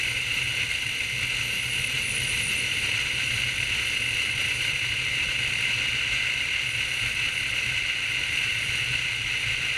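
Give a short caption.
BMW R1200GS boxer-twin motorcycle riding along a road, engine and wind noise together.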